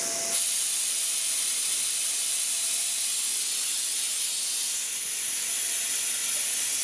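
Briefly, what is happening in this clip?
Compressed air hissing steadily through the air-powered vacuum suction base of a Gison GPD-231 drilling machine.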